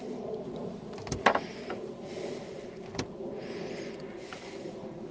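A jig head and fishing line handled by hand: a few sharp clicks, the loudest about one and a half seconds in and another just after three seconds, over a steady low hum and hiss that comes and goes.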